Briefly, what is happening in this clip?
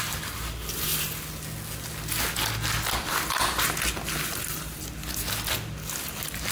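White slime being squeezed and stretched by hand with pink foam beads worked into it.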